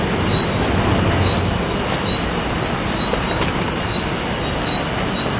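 Steady rushing outdoor noise with a low rumble. Over it, night insects call: a short high chirp about once a second and a fainter, faster high trill.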